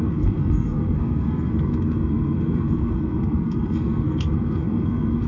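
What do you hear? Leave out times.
Boeing 737-800 cabin noise while taxiing: a steady low rumble from the engines at idle and the wheels rolling on the taxiway.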